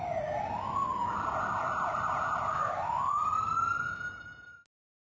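A siren wailing, its pitch sliding down and up, then rising once more to a long high note that cuts off suddenly near the end.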